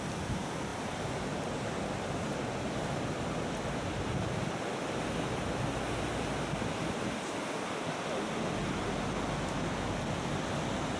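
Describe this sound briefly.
Rushing water of a river in flood, a steady noisy rush with wind on the microphone.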